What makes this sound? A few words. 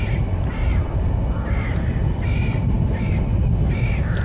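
bird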